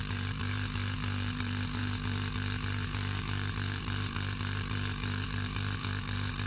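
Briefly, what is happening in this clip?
V-twin cruiser motorcycles revving hard during burnouts, engines held at high revs with the rear tyres spinning.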